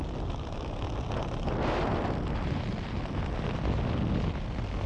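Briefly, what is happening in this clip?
Wind buffeting the camera's microphone during a parachute canopy descent.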